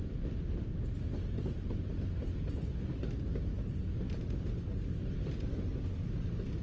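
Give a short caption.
Passenger train running on the rails, heard from an open coach window as a steady, loud low rumble of wheels and coach.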